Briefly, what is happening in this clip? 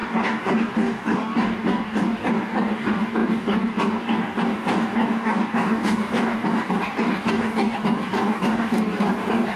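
Steam locomotive hauling a passenger train.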